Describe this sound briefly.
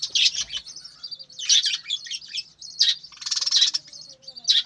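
A flock of budgerigars chattering and warbling: a dense, ceaseless run of high chirps and twitters that swells into busy spells and eases off again.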